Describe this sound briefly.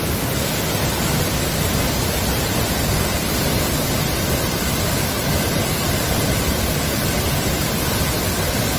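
Two tall waterfalls pouring down into a shallow pool: a steady, even rush of falling water.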